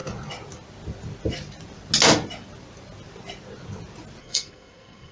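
Small ticks of handling, then a loud clack of a metal kitchen knife against a granite countertop about one and a half seconds in, with a short ringing tail. A second, shorter and sharper click follows a couple of seconds later.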